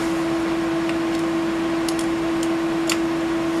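Steady background hum of electrical or fan-cooled bench equipment: one unchanging tone over a soft hiss, with a few faint ticks.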